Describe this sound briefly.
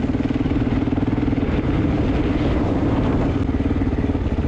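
Big single-cylinder Honda XR dual-sport motorcycle engine running steadily while riding on a dirt road, with a fairly even engine note and small changes in revs.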